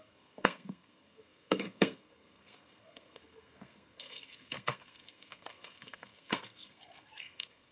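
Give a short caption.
Sheets of paper and books being handled and set down on a desk.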